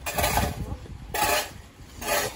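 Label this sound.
shovel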